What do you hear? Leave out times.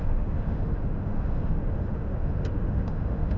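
Volvo FH 460 truck's straight-six diesel running at steady speed with tyre and road noise, a continuous low rumble with a few faint ticks scattered through.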